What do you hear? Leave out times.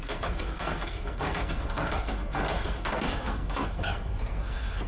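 Irregular, fairly faint metallic clicking and ratcheting from a shop engine hoist being worked into position over the engine bay.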